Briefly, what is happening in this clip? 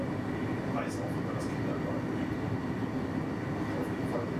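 Steady running noise of an intercity train travelling at speed, heard from inside the driving cab, with a steady whine running through it and occasional faint clicks.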